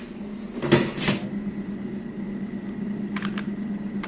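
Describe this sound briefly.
Computer keyboard keys pressed in short scattered runs of clicks, typing a password at the Windows sign-in screen, over a steady low hum.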